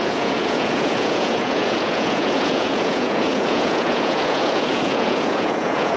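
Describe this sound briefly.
Steady rushing noise on a fishing boat out on open water: the drone of the boat's engine mixed with wind and water, even and unbroken throughout.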